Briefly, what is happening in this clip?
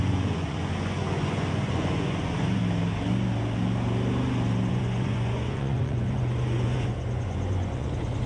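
Big-engined mud-bog trucks driving through deep mud, engines running hard with the pitch rising and falling as the throttle is worked.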